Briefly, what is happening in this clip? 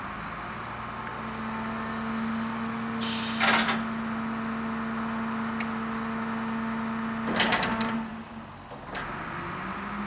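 Rear bin-lift hydraulics of a DAF refuse truck.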